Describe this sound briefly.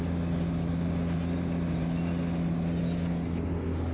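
Tracked asphalt paver's diesel engine running steadily at a constant speed, a loud, even low drone.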